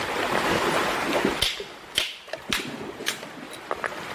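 Four sharp knocks about half a second apart, with a couple of fainter taps after: a stone striking a hermit crab's snail shell on coral rock to crack it open. A hiss of surf sits behind at first and drops away before the knocks.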